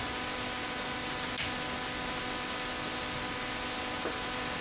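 A single sharp click about one and a half seconds in, over a faint steady hum and hiss; a much fainter tick near the end.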